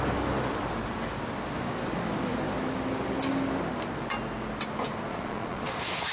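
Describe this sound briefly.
Food frying on a griddle: a steady sizzle.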